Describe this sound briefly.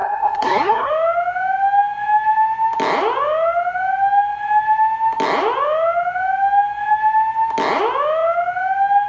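Simplex 4903-9194 fire alarm speaker strobe sounding the whoop alert tone of a voice-evacuation sequence.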